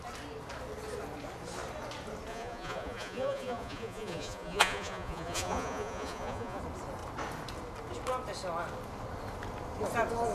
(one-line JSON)
{"title": "Lisbon, Escolas Gerais, Calçada de São Vicente - cafe, waiting for the train", "date": "2010-07-03 11:50:00", "description": "cafe, waiting for the train, street ambience. a girl runs back and forth", "latitude": "38.71", "longitude": "-9.13", "altitude": "62", "timezone": "Europe/Lisbon"}